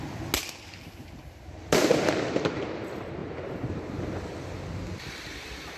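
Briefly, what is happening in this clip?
Fireworks exploding overhead: scattered booms that echo.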